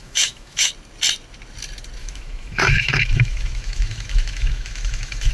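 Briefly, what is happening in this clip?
An airsoft player moving fast through woodland brush in kit.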